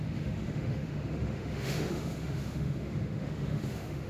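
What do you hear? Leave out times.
Steady low drone of road and engine noise inside a moving car's cabin.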